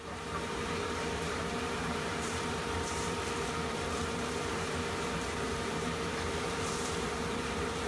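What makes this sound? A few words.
dust collector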